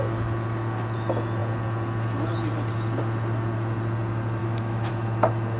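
A steady low mechanical hum with a constant higher drone above it, and a single sharp click near the end.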